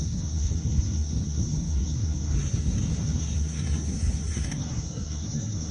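Steady high-pitched chirring of an insect chorus over a constant low rumble, with a few faint ticks about halfway through.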